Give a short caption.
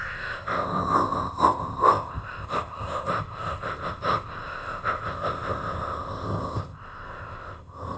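Close rustling and brushing of a plush cushion's fur against the phone's microphone, mixed with a person's breathing.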